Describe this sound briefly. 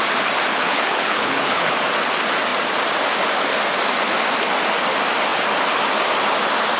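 A stream running steadily.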